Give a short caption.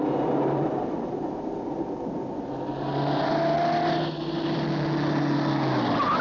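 Car engine running steadily as the sedan drives.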